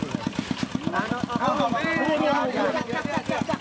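A small engine running steadily with a fast, even putter, about ten beats a second, under several men's voices calling out.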